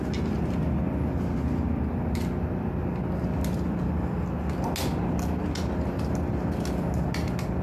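Scattered small clicks and taps of a screwdriver and stiff wires against a plastic wall switch as its terminal screws are worked, with one sharper click about five seconds in. A steady low hum lies underneath.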